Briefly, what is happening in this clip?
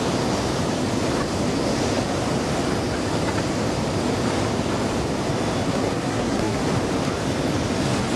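Steady, even noise of a moving escalator and the underground metro station around it, with no distinct clicks or tones.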